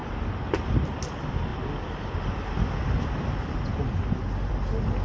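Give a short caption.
City street ambience: steady road traffic from passing cars with low rumble, broken by a few short sharp clicks.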